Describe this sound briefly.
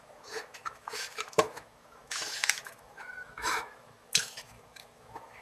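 Chewing and crunching of a crisp wafer stick, a run of irregular sharp crunches.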